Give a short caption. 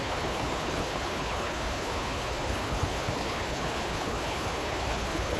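Shallow rocky river rapids rushing steadily.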